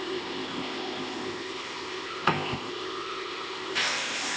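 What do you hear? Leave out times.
Creality K2 Plus 3D printer running a print: a steady whir of fans with several whining motor tones that change pitch abruptly a few times.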